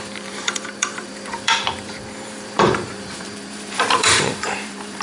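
A string of sharp clicks and knocks from a table saw's rip fence and its metal rail hardware being handled and reseated, the loudest about three and four seconds in. A faint steady hum runs underneath.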